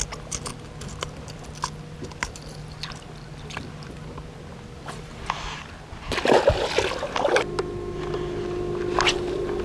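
Small clicks and knocks of a fish being handled on a boat's carpeted deck, then a loud splash about two-thirds of the way through as it goes back over the side. Near the end a steady electric hum starts: the bow trolling motor running.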